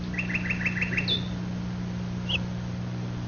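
Small songbird chirping: a single chirp, then a quick run of about six chirps, a higher note, and one more chirp about two and a half seconds in.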